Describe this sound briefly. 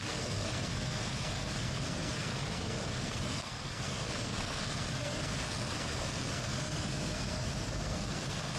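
Indoor fountain's water jets arcing and splashing into a shallow pool: a steady rush of falling water.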